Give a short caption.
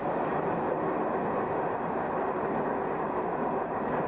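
Shin-Keisei car 252, an electric railcar with nose-suspended (tsurikake) traction motors, running steadily along the track: motor and gear noise mixed with wheels rolling on the rails, heard from inside the cab.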